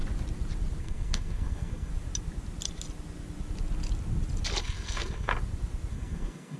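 Low rumble of wind and handling noise on the microphone with scattered light clicks from the fishing reel and rod. A short splash comes about four seconds in as a small hooked speckled trout is drawn up at the surface. The rumble cuts off suddenly about six seconds in.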